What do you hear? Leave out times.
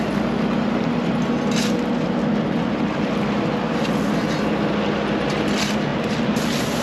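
Diesel engine of a Kubota SVL75 compact track loader running with a steady hum.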